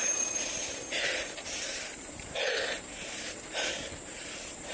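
The ring of a bicycle bell dies away in the first second. Then come three short, breathy huffs from the cyclist.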